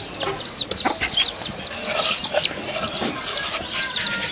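Chickens clucking amid a busy chorus of short, high chirps that fall in pitch, coming several a second.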